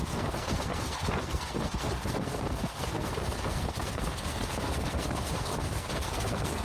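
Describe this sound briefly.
Steady wind and road rumble from a car driving at speed.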